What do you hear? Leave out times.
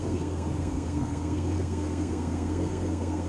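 Boat's outboard motor idling, a steady low hum with no change in speed.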